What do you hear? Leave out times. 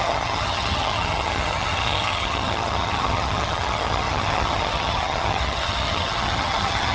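Hand-held hair dryer running steadily, blowing on a fringe of hair.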